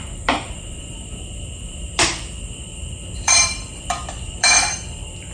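Shell of a balut egg tapped against a hard surface to crack it open: a series of sharp taps, two close together at first, then one, then a louder cluster about three and a half to four and a half seconds in that ends in a crisp crackle of breaking shell.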